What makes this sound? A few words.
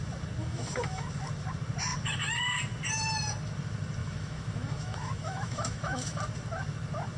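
rooster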